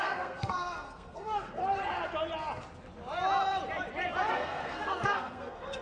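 Several people calling and shouting at once, their voices overlapping, with two sharp thumps of a football being kicked, one about a second in and one near the end.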